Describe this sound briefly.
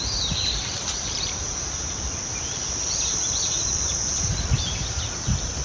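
Outdoor field ambience: a steady, high-pitched insect chorus with many short bird chirps over it, and a few faint low rumbles.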